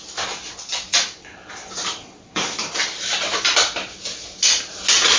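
Soft, irregular rustling and light taps of card-stock name cards being handled and drawn from a box, busier in the second half.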